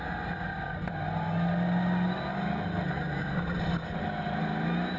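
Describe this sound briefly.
Chevrolet ZZ4 small-block V8 of a Camaro Cup race car, heard from inside the cockpit at racing speed. Its pitch rises and falls several times as the revs climb and drop.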